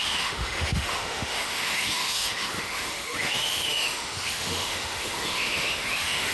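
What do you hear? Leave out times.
Radio-controlled race cars' motors whining, rising and falling in pitch over and over as the cars accelerate and brake around the track.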